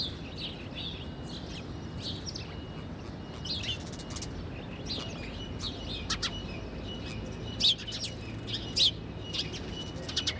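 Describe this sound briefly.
House sparrows chirping.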